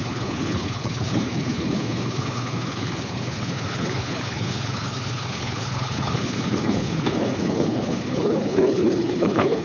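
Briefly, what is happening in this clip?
Quad bike (ATV) engine running at a steady pace while riding.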